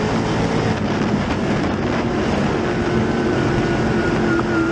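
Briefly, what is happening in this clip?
Dirt late model's 604 crate small-block V8 running at racing speed, heard from inside the cockpit, its engine note rising and falling as the car goes around the track.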